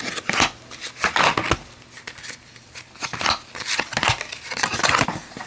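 Hockey trading cards being handled: about five short, sharp clicks and scrapes of card stock, the loudest about a second in, with soft rustling between.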